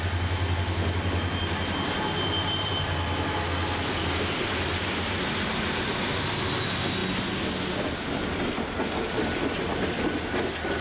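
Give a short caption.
Diesel-hauled freight train passing close by.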